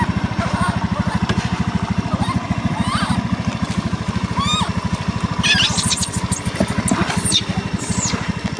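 A motorbike engine idles with a fast, even putter, while a baby macaque gives high rising-and-falling squeals and screams, more often from about five and a half seconds in.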